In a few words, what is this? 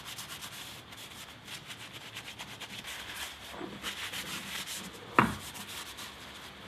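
rag wiping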